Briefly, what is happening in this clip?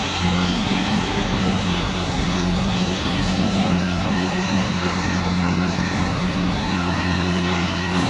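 Kubota DC70 Plus rice combine harvester's diesel engine running steadily under harvesting load, an even low drone with no change in speed.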